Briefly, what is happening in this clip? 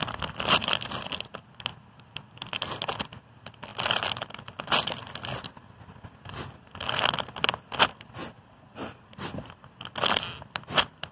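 Clear plastic bag around a squishy toy crinkling in short, irregular bouts as the toy is squeezed and turned in the hands.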